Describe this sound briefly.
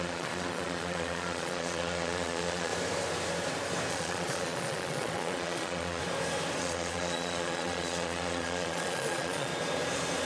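Diesel engine and hydraulics of a Hitachi 870 XXL high-reach demolition excavator running steadily under load, with a faint high squeal now and then. A few short knocks and cracks come through as its crusher jaw works the concrete.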